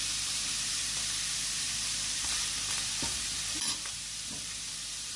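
Mushrooms and grated carrot frying in a non-stick frying pan with a steady sizzle, stirred with a utensil: a couple of light taps and one sharp knock of the utensil against the pan about three and a half seconds in.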